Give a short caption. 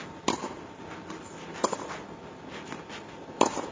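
Tennis ball struck by rackets in a rally.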